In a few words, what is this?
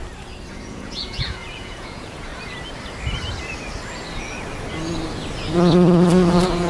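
bumblebee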